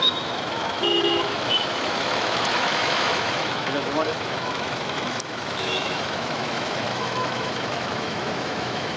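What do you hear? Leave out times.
Busy roadside noise around a bus: steady traffic and engine noise mixed with the voices of a crowd.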